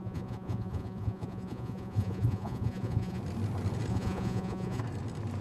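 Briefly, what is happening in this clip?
Steady low rumble of a car's engine and tyres heard from inside the cabin while it drives along a paved road.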